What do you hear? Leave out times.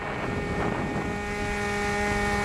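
Strong wind buffeting the microphone of a camera riding on a Bixler RC glider, over a steady hum from the plane's electric motor and pusher propeller.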